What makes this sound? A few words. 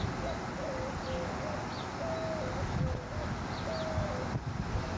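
bird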